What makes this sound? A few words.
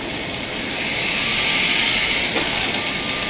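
electric motor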